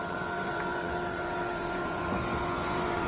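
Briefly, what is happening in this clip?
Leaf blower running steadily, a high whine over the rush of air, blowing ash off a car's paintwork.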